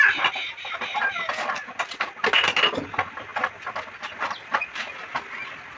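A chicken clucking with a short call right at the start, followed by scattered light clicks and knocks, the loudest of them about two and a half seconds in.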